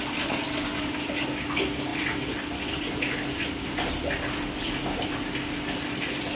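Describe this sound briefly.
Water running and trickling steadily with small splashes, over a constant low hum.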